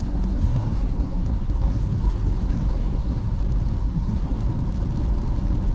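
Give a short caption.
Steady road noise from inside a car driving at highway speed on a wet road: an even low rumble of tyres and engine.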